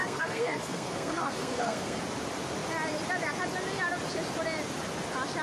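Heavy rain falling steadily, a dense even hiss that runs under a woman's talking.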